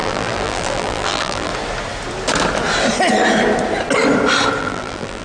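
A person's short gasps and coughs, several brief breathy vocal sounds in the second half.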